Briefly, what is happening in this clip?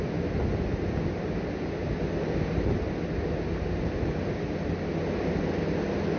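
Steady low rumble with a constant low hum underneath, unchanging throughout.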